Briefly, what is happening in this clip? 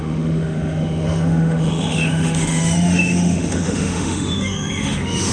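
Komatsu PC200 amphibious excavator's diesel engine running hard as the machine moves on its pontoon tracks.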